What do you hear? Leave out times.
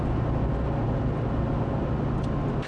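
L5P Duramax 6.6-litre V8 turbodiesel, fitted with a Stealth 64 turbocharger, heard from inside the cab while driving: steady engine and road noise with a low drone.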